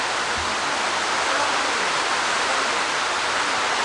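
Heavy rain falling on open backwater, a steady, even hiss.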